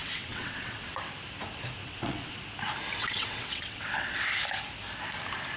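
Wet hands and a rib working soft terra cotta clay on a spinning potter's wheel: quiet squelching of wet clay and slip, with a few sharp clicks.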